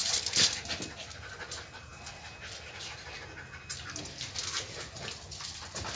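A dog panting faintly in quick breaths, dropping off for a couple of seconds midway.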